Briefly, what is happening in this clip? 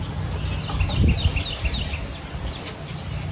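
Small birds chirping in quick repeated series over a steady low background rumble.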